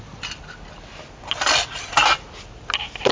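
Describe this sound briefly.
Metal spoon clinking and scraping against a stainless-steel mixing bowl while stirring chicken pieces in batter.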